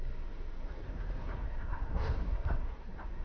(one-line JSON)
{"title": "Taranto, Italy - Xmas Storm", "date": "2013-12-26 17:30:00", "description": "Storm during St. Stephan's day. Recorded from inside my flat. Church bells playing really far.\nRoland R26\nXY+OMNI+Contact Mic (on the window)", "latitude": "40.40", "longitude": "17.26", "altitude": "24", "timezone": "Europe/Rome"}